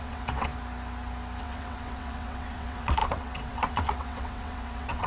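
Computer keyboard keystrokes in four short clusters of quick presses, used to paste lines of code, over a steady low electrical hum.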